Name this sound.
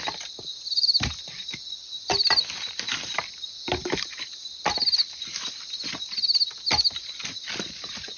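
insects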